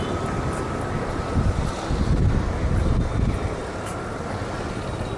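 Road traffic noise: motor vehicles running nearby, with louder low rumbles in the middle.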